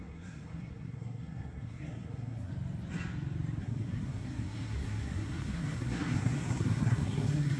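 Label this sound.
motor vehicle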